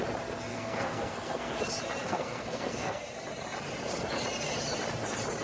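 Motorboat engine running at speed with a steady drone, under the rush of churning wake water and wind.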